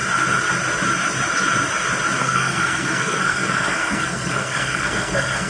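CNC lathe machining a metal part: a steady hiss of the running spindle and cutting, with a steady high-pitched whine from the tool in the cut.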